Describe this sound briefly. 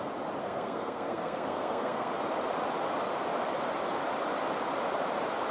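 Steady rushing of river water flowing fast over rapids around the bridge piers.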